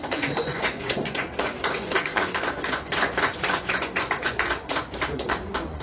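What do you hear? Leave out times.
A small audience clapping.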